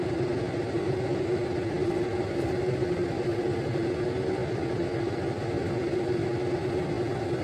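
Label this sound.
blender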